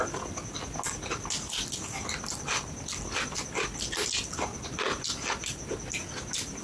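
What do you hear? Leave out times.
Close-miked eating sounds: a person chewing mouthfuls of rice and fish curry and mixing the rice by hand on a steel plate, with irregular wet clicks and smacks.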